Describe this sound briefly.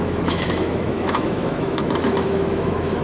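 Steady background noise of a large exhibition hall with a faint held hum, and a few light clicks as a hand nut driver turns hex nuts down onto the antenna plate's mounting studs.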